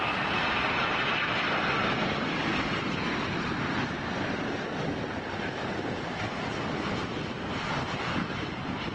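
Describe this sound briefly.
Boeing 787-9 airliner on final approach with its landing gear down, jet engines running at approach power.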